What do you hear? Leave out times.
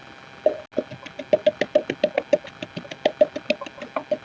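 Wooden pestle pounding mint leaves and a green chilli into a paste in a painted wooden mortar.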